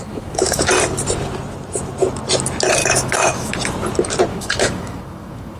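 Paper and card being handled and pierced with a pointed tool to make a hole for a string: irregular crinkles, scrapes and small clicks.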